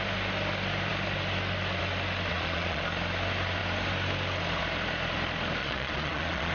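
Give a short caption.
A 1979 John Deere 410 backhoe's 219DT four-cylinder diesel engine running steadily, its low note shifting a few times.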